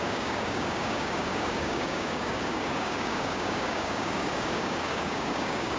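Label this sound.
river rapid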